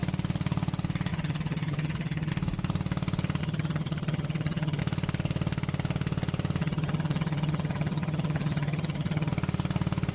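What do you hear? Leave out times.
Tow boat's engine running steadily at speed, a loud, even hum.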